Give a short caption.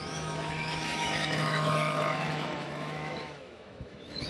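Radio-controlled car running on an asphalt track.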